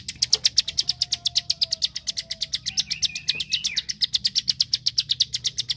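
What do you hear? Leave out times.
Prinia (prenjak klik) giving its rapid-fire clicking call.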